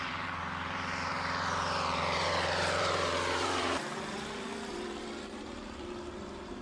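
Light single-engine propeller plane passing low overhead: the engine and propeller noise swells as it approaches, its pitch slides down as it goes over, and the sound drops sharply about four seconds in.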